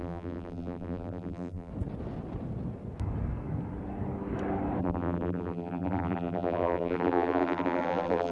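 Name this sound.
propeller aircraft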